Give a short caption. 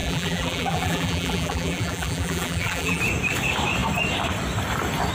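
A calf feeding at a trough of chopped grass and dry leaves, its muzzle rustling the fodder with scattered soft clicks over steady low background noise.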